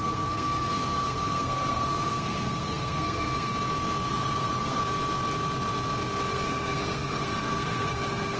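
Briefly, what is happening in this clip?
Boeing 777-200 cabin noise with the jet engines running: a loud, steady rush with a steady high whine from the engines.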